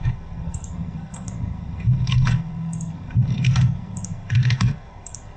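Computer keyboard keys and mouse button clicking in a dozen or so irregular taps, each with a dull thud, as spreadsheet cells are selected and copied one after another.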